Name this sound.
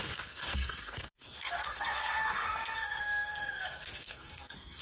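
rooster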